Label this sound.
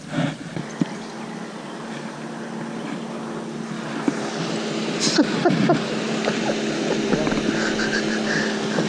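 boat motor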